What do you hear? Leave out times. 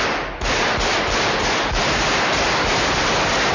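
Automatic gunfire on an old, noisy television recording: a few shouted words.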